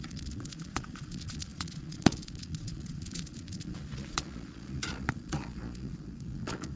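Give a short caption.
Wood fire crackling and ticking in a small metal tent stove over a steady low rush, with light clinks of a metal spoon against a metal pot of steaming snow-water on the stove top.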